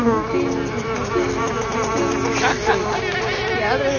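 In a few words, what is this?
fly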